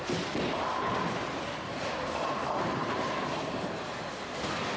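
Bowling ball rolling down the lane just after release, a continuous rumble, amid the clatter of a busy bowling alley.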